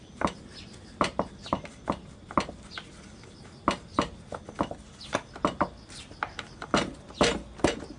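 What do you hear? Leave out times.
Metal hand tools clicking and clinking against the bolts of a scooter engine's drive-side cover as a socket wrench with an extension is worked on them.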